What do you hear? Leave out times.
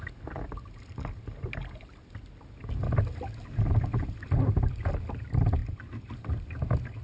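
Kayak being paddled across a lake.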